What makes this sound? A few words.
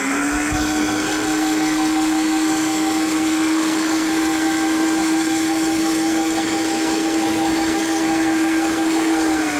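meat grinder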